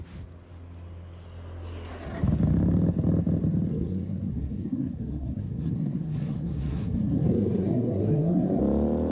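Motorcycle engine idling softly, then running much louder from about two seconds in, and revving up with a steadily rising pitch near the end as the bike accelerates away.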